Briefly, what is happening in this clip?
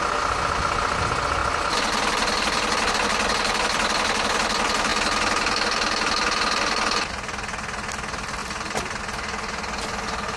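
Vehicle engines running steadily at idle, a continuous low drone with a few faint clicks.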